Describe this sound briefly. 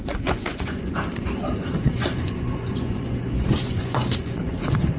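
Scattered soft knocks, taps and scrapes of dough work: a wooden rolling pin pressing scone dough on a silicone baking mat, and a steel bench scraper chopping down through the dough onto the mat.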